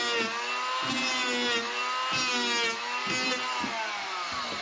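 Small electric hand planer shaving oversized glued-in oak frame timber back flush. The motor whines loudly, its pitch sagging and recovering again and again as the blades bite into the wood.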